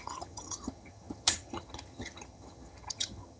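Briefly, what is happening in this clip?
Close-miked chewing of giant river prawn claw meat: soft wet mouth noises and smacks, broken by a few sharp clicks.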